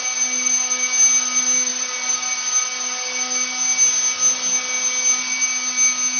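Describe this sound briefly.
Ryobi 18-volt cordless leaf blower running at a constant speed: a steady low motor hum under a high fan whine and rushing air.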